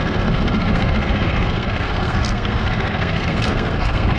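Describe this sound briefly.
Steady low rumble of wind buffeting the microphone on a small open boat at sea, with a few light ticks scattered through it.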